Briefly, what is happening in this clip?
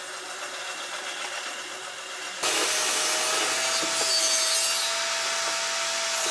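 A power tool working wood, with a steady whine.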